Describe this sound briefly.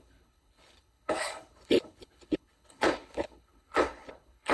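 Kitchen knife chopping sweet pepper on a cutting board.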